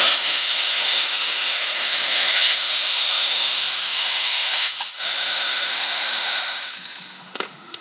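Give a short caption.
Electric jigsaw cutting through a plywood board, a loud, dense buzzing rasp. It runs in long stretches and stops briefly several times before starting again.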